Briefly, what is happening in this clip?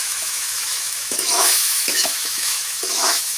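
Spatula scraping and stirring diced potatoes, onion and tomato in a kadai while the oil sizzles steadily underneath.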